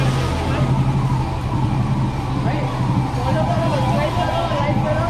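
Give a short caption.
Steady low hum of a motorcycle engine running at low speed, with several people's voices talking over it.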